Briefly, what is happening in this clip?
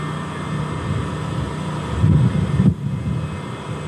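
Steady low drone of a running motor vehicle engine.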